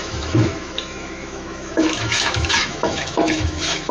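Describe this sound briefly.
Wooden spoon stirring whole spices in hot oil in a non-stick pan, with a light sizzle of the spices frying.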